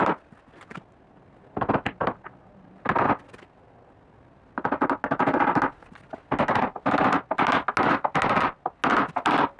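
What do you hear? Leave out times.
Chisel chopping out recesses for bowtie keys in a wooden board: bursts of quick, sharp knocks in rapid series, with short pauses between the bursts.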